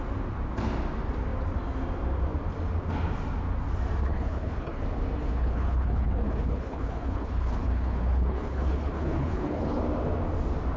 Blvrd Jose María Morelos, Granjas el Palote, León, Gto., Mexico - Agencia de carros BMW Euromotors León.
Car agency BMW Euromotors León.
I made this recording on april 23rd, 2022, at 2:22 p.m.
I used a Tascam DR-05X with its built-in microphones and a Tascam WS-11 windshield.
Original Recording:
Type: Stereo
Esta grabación la hice el 23 de abril de 2022 a las 14:22 horas.
23 April, 14:22